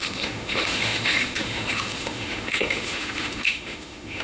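Close-up chewing of crunchy raw salad, shredded cabbage and kale, with a metal fork clicking and scraping through the salad in a glass baking dish. The crunches and clicks come irregularly, with a couple of sharper ones about three seconds in and again a little later.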